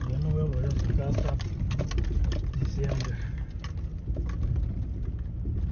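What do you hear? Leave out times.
Car driving slowly over a rough, rocky dirt road, heard from inside the cabin: a steady low rumble of engine and tyres.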